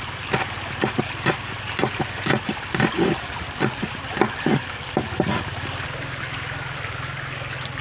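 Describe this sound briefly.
A large knife chopping fresh chilies on a wooden cutting board.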